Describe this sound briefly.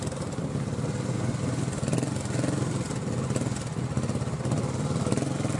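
Single-cylinder trials motorcycle engine running at low revs and rising and falling a little as the bike is ridden slowly over rocks.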